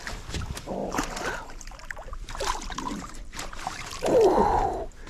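A hooked crappie splashing and thrashing at the water's surface as it is reeled to the boat and swung out, with water dripping and small clicks from the rod and reel, and a louder burst a little after three and a half seconds in.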